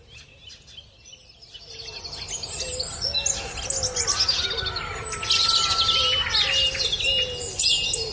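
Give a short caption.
Hens clucking in a regular run of short, low notes, over constant chirping of small birds.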